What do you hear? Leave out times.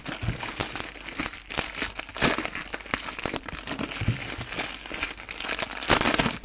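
Foil wrappers of 2020 Donruss Optic football card packs crinkling and rustling in the hands as the packs are handled and opened, in irregular bursts.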